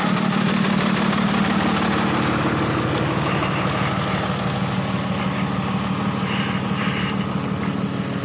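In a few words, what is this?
engine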